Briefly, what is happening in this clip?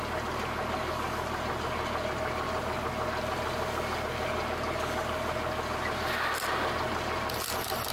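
The inboard engine of an old wooden fishing boat running steadily under way, a low even drone.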